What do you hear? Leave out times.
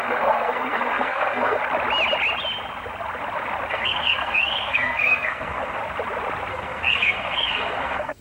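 Water rushing and splashing off a turning wooden mill water wheel, a steady even noise.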